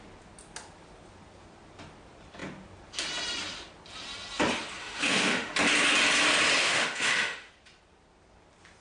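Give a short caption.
Cordless drill/driver driving a set screw into the toe kick's clip.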